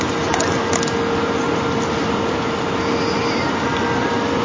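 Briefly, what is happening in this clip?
Airbus A320 cabin noise on final approach: a steady rush of engines and airflow with a steady hum underneath.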